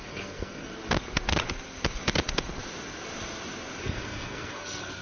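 Surf washing up the beach, with a steady noise. About a second in comes a quick, irregular run of sharp knocks or clatters, louder than the surf, lasting under two seconds.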